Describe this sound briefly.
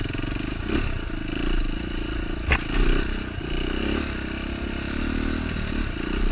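Dirt bike engine running, its revs rising and falling, with a few sharp knocks along the way.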